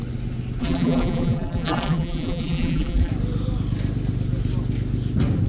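A passenger river launch's diesel engine running with a steady low drone as the vessel berths at a pontoon, stepping up in level about half a second in. A few short knocks sound over it, about a half, one and a half and five seconds in.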